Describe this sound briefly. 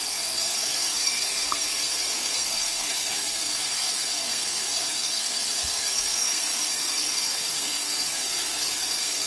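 Flexible-shaft drain cleaning machine running steadily, its motor spinning the cable inside a clogged drain pipe to clear the blockage.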